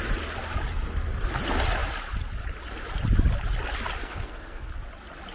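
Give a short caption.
Small waves lapping on a lakeshore, with wind rumbling on the microphone.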